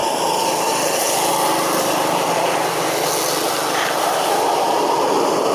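Steady outdoor background noise: an even, low hum with no distinct calls or knocks.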